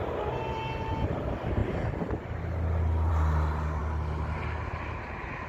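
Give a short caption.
Air Canada Boeing 787 Dreamliner on final approach with landing gear down.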